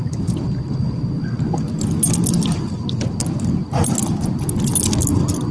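Small dogs' metal collar tags and leash hardware jingling in a few short bursts as the dogs move, against a quiet background.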